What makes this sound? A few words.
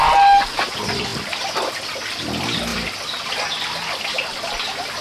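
birds, water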